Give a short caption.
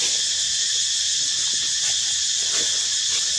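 A steady, high-pitched hiss of insects.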